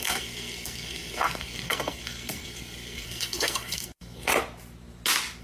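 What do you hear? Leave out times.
Fidget toys being handled and set down on a tabletop: irregular sharp clicks, taps and knocks, some in quick clusters, over a faint steady low hum.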